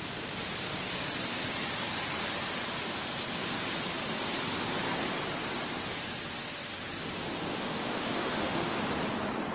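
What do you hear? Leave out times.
Washworld Profile MAX soft-touch car wash at work.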